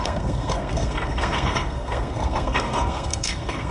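Wire shopping cart being pushed across a store floor: a low rolling rumble from the wheels with the metal basket rattling in small irregular clicks, and one sharper clack about three and a half seconds in.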